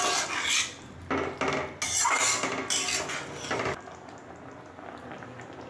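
Spatula stirring and scraping a wet, saucy curry around a kadai, in about six strokes. The stirring stops a little after three and a half seconds in.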